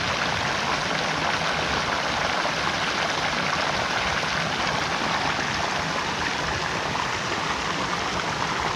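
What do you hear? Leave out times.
Steady rush of a jungle stream and waterfall flowing over rock.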